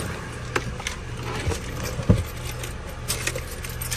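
Small clicks and rattles of things being handled inside a car, with one dull thump about two seconds in, over a steady low hum.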